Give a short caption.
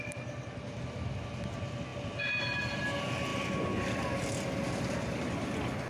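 A Translohr rubber-tyred tram passing close by.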